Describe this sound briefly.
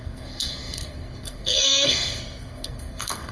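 Light clicks of Beyblade parts being handled and fitted together by hand.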